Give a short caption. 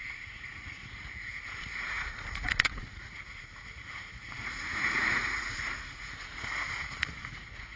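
Snowboards sliding and carving over packed snow.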